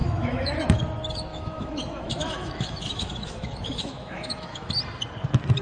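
Basketball dribbled on a hardwood court during live play, with separate, irregular bounces.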